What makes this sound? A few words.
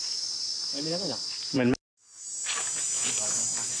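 insects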